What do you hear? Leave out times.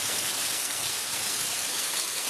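Heavy rain pouring steadily, with water streaming off the edge of a corrugated roof.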